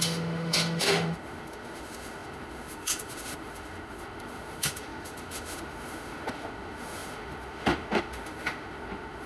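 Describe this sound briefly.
Kitchen handling sounds: sharp clinks and knocks of stainless steel trays, a lid and bowls being picked up and set down.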